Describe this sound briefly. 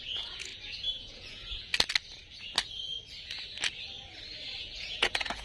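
Many small birds chirping in a continuous chorus.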